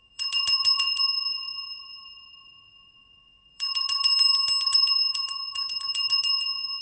Sound effects > Other
handbell sounded in front of microphone
bell, chime, ring, tingle